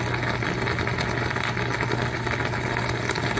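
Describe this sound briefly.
A homemade water electrolysis cell, fed 240 V AC through a bridge rectifier and a charging choke, running with a steady electrical hum under a dense crackling, fizzing hiss as the water is heated and split into gas.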